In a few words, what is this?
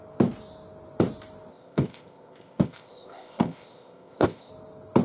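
punching sand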